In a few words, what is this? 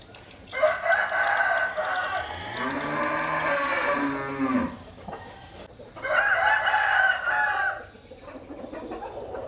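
rooster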